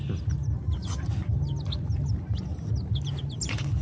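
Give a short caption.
Several dogs eating from a metal bowl, a busy low chomping, while chicks peep in many short high chirps.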